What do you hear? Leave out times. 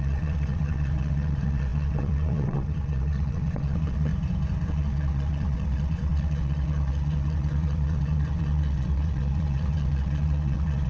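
Dodge Dakota R/T's 410 cubic-inch stroker V8 idling steadily with a deep exhaust note while warming up from a cold start.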